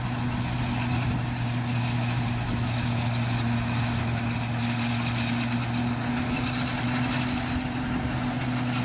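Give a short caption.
Heavy diesel farm machinery running steadily: a self-propelled forage harvester working through maize, its engine holding a constant low hum under load.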